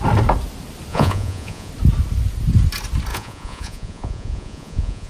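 Handling knocks of a CRT picture tube being pressed and shifted in its plastic TV cabinet: a series of separate low thumps with a few sharp clicks in the middle.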